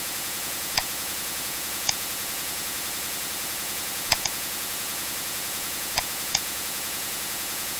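Computer mouse button clicks: six sharp single clicks, some in close pairs, over a faint steady hiss.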